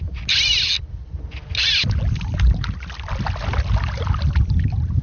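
Fly reel ratcheting in two short, high buzzing bursts while a hooked bonefish is played out, then a low rumble.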